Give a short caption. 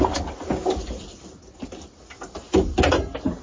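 Irregular knocking and clattering as things are handled and put away inside a small wood-panelled truck camper, with cupboard or drawer doors among them. A few sharp knocks stand out.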